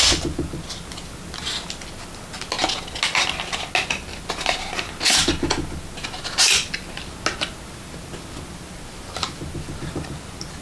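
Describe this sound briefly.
Small cardboard SSD retail box being handled and opened by hand.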